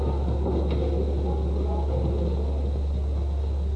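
Steady low hum of an old film soundtrack, with faint indistinct sounds over it and a brief tick about a second in.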